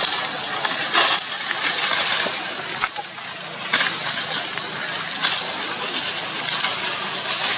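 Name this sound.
chirp call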